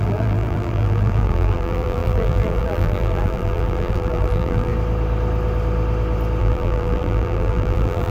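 A boat's engine running with a loud, steady low drone; about one and a half seconds in it grows louder and a steady higher whine joins it.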